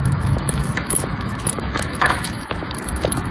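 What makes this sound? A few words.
dog tag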